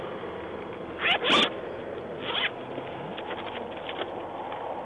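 Steady roadside highway traffic and wind noise, with two brief scratchy rustles, the first a little over a second in and a smaller one about two and a half seconds in.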